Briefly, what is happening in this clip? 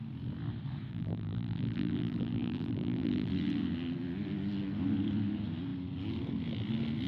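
A pack of motocross dirt bikes racing past. Several engines are revving and shifting at once, and their pitches rise and fall with the throttle.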